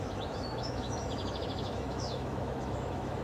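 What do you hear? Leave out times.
Class 33 'Crompton' diesel locomotive's Sulzer eight-cylinder engine idling steadily, a low even hum. Birds chirp repeatedly over it.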